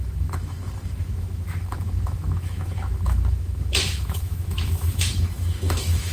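Wooden wick of a crackle-wick candle crackling as it burns: irregular small pops, with a few louder cracks about halfway through and near the end, over a low steady hum.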